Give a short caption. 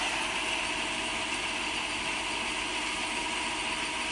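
Tow truck's engine running steadily at a constant speed, a loud even drone with a steady hum.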